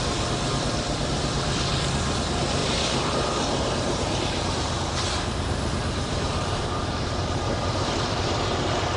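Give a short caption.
BNSF GE diesel-electric freight locomotives running hard up the mountain grade, a loud, steady engine noise with rail rumble.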